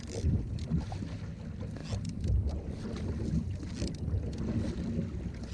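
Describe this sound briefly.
Wind buffeting the microphone and water rushing under a canoe's hull.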